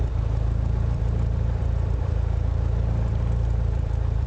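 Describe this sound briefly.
Cessna 172's piston engine and propeller heard inside the cabin, running steadily at idle.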